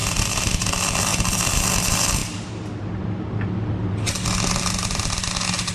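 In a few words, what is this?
welder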